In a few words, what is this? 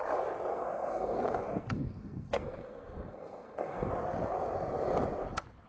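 skateboard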